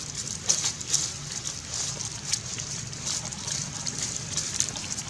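Dry fallen leaves crackling and rustling under footsteps in scattered sharp bursts, over a steady low rumble.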